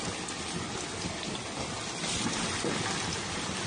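Batter-coated fish pieces deep-frying in hot oil in a wok: a steady sizzle with scattered small pops.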